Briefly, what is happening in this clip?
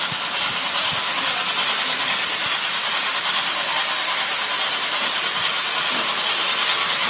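Märklin H0 model trains running on plastic-roadbed track.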